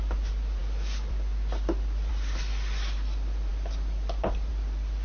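Small clicks and light scratching of steel tweezers on a miniature axle box cover as tiny pins are set into its holes, with one sharper click about four and a half seconds in. A low steady hum runs underneath.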